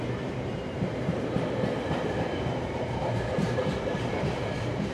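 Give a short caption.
Container freight train wagons rolling past on the rails, a steady low rumble with a quick clatter of wheels over rail joints.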